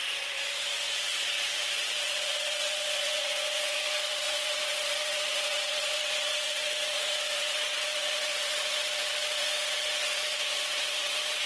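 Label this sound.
angle grinder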